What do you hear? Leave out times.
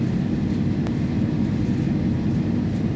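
Train running on the rails, heard from inside the passenger car: a steady low rumble with a few faint clicks.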